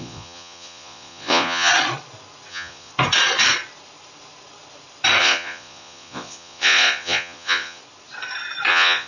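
Kitchen clatter of metal pots, lids and cutlery being handled: five separate bursts of clinks and knocks, spaced a second or two apart.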